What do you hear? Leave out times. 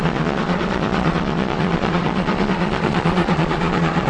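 German class 01 two-cylinder steam locomotive 01 066 working hard up a steep gradient, its exhaust beating in a fast, steady rhythm. It grows louder as it approaches.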